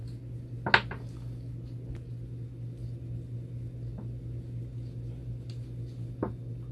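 Small plastic parts and pliers being handled on a workbench: one sharp click about half a second in, a softer click near the end and a few faint ticks, over a steady low hum.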